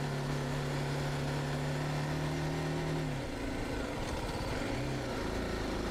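BMW G310GS single-cylinder motorcycle engine running at a steady cruise, its tone falling away about three and a half seconds in as the throttle eases, under constant wind and road rush.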